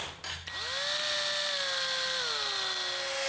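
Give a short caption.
Small rotary tool with a pointed bit running with a steady whine at the rivets of a tiny pocket knife's handle.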